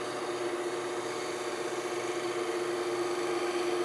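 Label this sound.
wood lathe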